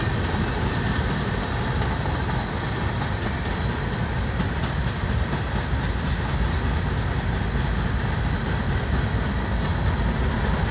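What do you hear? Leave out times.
Cars of a mixed freight train rolling past at a steady speed: a continuous low rumble of steel wheels on the rails.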